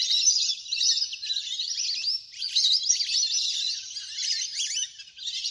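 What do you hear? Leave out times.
A large flock of whistling ducks calling together, a dense, unbroken chatter of high whistles.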